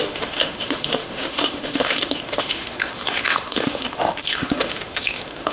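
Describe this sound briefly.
Close-miked chewing and biting of tandoori chicken: steady mouth sounds broken by many short, sharp clicks as each bite is worked.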